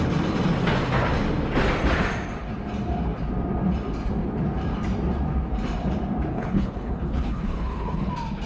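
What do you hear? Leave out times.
Electric pallet truck driving: a steady motor whine over the rumble and clatter of its hard wheels, with sharp clacks as it rolls across the floor joins into a trailer.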